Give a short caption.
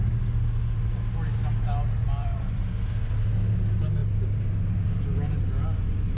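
Inside the cabin of a 1967 Plymouth Fury III on the move.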